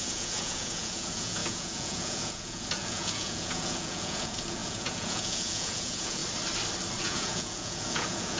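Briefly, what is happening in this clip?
Diced chicken sizzling in a nonstick frying pan on a gas burner, with a steady hiss and occasional clicks and scrapes as a wooden spatula stirs the pieces.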